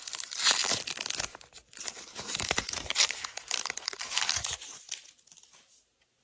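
A foil trading-card pack wrapper crinkling and being torn open, with several sharp rips, for about five seconds, then quiet.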